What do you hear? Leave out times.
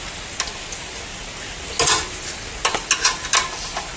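Irregular runs of sharp clicks and light metallic clinks from a hand tool and the fittings on the mini tiller's handlebar bolt and bracket during assembly.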